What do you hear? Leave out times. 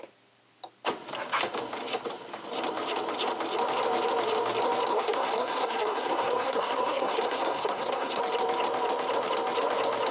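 Pfaff electric sewing machine stitching a paper panel onto card.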